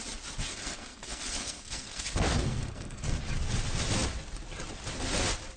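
Paper wrapping rustling and crinkling close up as a rolled poster is unwrapped by hand, with a louder crackle about two seconds in.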